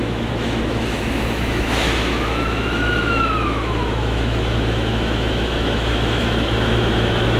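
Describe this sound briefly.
Musashino Line commuter electric train pulling out of the platform.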